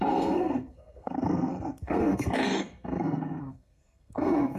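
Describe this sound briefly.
Puppies growling as they play-fight.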